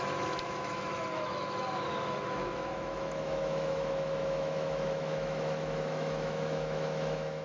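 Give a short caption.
Komptech Topturn X55 compost turner running steadily as its drum turns through a compost windrow: an even mechanical drone with a few steady tones.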